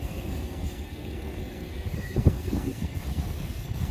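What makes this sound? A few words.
car wash spray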